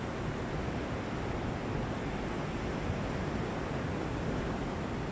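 Steady rush of ocean surf breaking against the rocks, with wind on the microphone.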